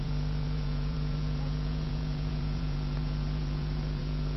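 Steady electrical hum with a faint hiss from a blank stretch of analogue videotape.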